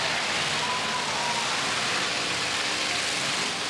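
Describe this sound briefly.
Demolition derby cars' engines running and revving, overlapping one another, under a steady wash of crowd noise and background voices.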